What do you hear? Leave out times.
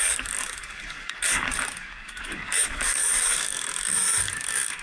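Big-game fishing reel being wound in short, irregular bursts, its gears and clicker ratcheting as line is retrieved on a hooked marlin.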